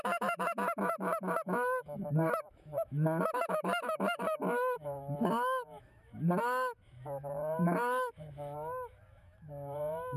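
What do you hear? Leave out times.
Loud goose honks and clucks in quick repeated runs, each call sweeping up and down in pitch.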